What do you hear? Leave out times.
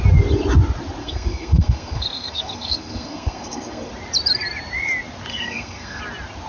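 Small songbirds chirping and trilling faintly.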